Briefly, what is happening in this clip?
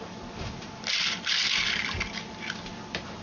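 Hands prepping food at a cutting board.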